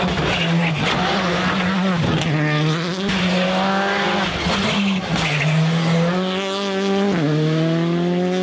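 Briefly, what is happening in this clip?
Rally car engine driven hard, its pitch climbing steeply and dropping back again and again as it runs up through the gears and lifts off, with tyre noise underneath.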